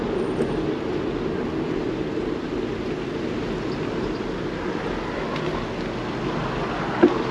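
Steady rushing noise of riding a bicycle: wind over the microphone and tyres rolling on the road. A single sharp click comes about seven seconds in.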